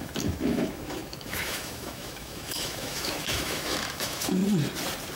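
Close-miked chewing of seafood boil with the mouth closed: soft, wet smacks and small clicks. Near the end comes a brief low hum.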